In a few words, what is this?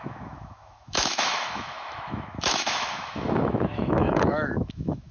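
pistol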